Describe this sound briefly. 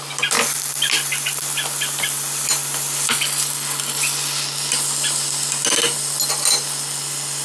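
Ground beef and pork sizzling as it goes into a steel stockpot of sautéing carrots and celery.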